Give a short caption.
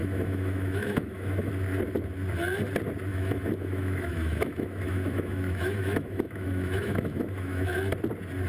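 Racing powerboat's outboard engine running at high speed, a steady low drone, under the rush of spray and water, with frequent sharp knocks as the hull slams over the waves.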